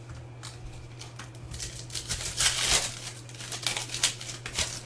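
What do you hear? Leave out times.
Trading card packs being unwrapped by hand.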